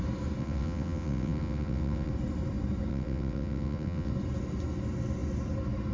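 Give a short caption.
A steady low mechanical rumble with a constant hum.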